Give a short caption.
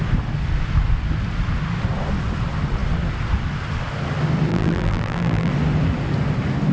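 Wind buffeting the microphone over small waves lapping the shore.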